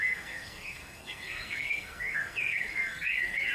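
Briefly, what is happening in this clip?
Birds chirping and calling in a dense, busy chatter that swells and fades several times.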